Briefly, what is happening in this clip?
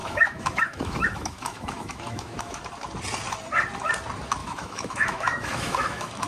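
Hooves of a group of horses clip-clopping on a concrete street as they walk, with voices in the background.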